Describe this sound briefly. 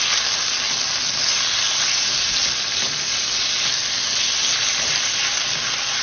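Diced raw chicken and half-cooked onions sizzling in sesame oil in a nonstick pan, stirred with a silicone spatula.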